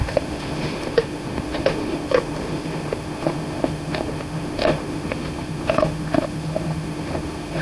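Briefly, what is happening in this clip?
A Malaklı shepherd dog chewing and crunching on something hard.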